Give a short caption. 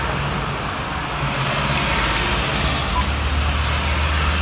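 Steady low vehicle rumble heard inside a car's cabin, swelling and easing slowly, with faint indistinct voices in the background.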